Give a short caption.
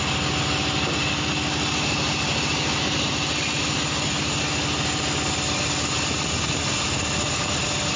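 Sawmill saw running steadily as a segun (teak) log on the carriage is sawn: a loud, even machine drone with a steady high whine.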